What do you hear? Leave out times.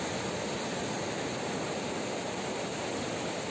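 Sea surf breaking and washing up a sandy beach: a steady rushing noise that swells and eases as the waves come in.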